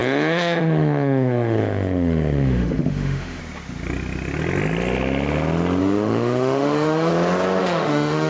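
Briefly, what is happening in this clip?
BMW F30 328i's N20 turbocharged four-cylinder through a Fi Exhaust valvetronic catback and catless downpipes, with the exhaust valves open.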